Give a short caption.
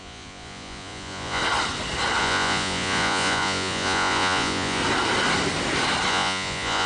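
Japanese railway level-crossing alarm sounding continuously.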